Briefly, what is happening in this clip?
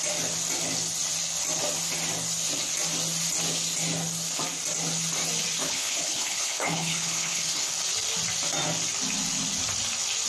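Potato pieces frying in hot oil in a steel kadhai, sizzling steadily.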